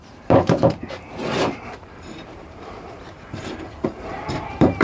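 A steel rod knocking into a sand casting mould on a metal bench as the mould is broken up to free a bronze casting: a few knocks about half a second in, then a fast run of sharp knocks, about five a second, from about five seconds in.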